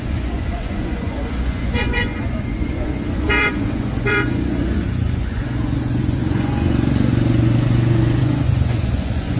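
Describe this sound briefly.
Street traffic: a steady low rumble of vehicle engines.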